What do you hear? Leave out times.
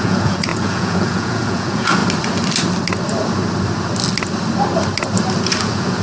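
Computer mouse clicking, about eight sharp, irregular clicks over a steady low room hum.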